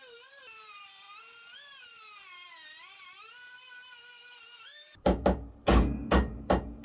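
Rotary tool with a grinding stone whining as it grinds down a rivet head, its pitch sagging and recovering as it is pressed into the steel. About four and a half seconds in this gives way to six sharp, ringing hammer blows on a steel punch set on the ground-down rivet, driving the rivet out.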